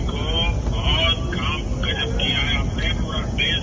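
A man's voice speaking through a phone's loudspeaker, thin and cut off above the mid-range, over the steady low rumble of a moving vehicle.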